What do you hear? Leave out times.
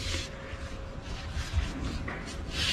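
A gloved hand wiping wood stain onto a new hickory hammer handle, making soft swishing rubbing strokes: a few separate wipes.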